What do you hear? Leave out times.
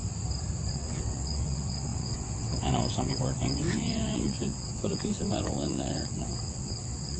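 Insects chirring steadily in high, unbroken tones.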